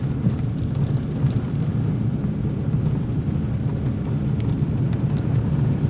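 Car driving over a snow-covered road, heard inside the cabin: a steady low rumble of tyres and engine, with faint scattered clicks.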